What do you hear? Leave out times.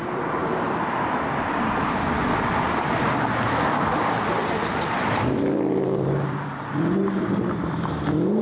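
Cars driving past on a road.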